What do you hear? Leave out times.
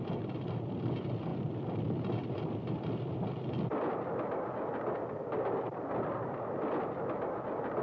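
Steam locomotive running at speed, heard from the footplate: a steady rushing rumble and rattle.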